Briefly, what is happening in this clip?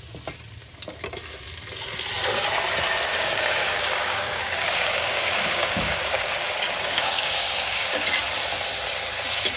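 Chopped red onion and garlic sizzling in oil in a stainless steel pot, with a metal spatula scraping and tapping against the pot as it stirs.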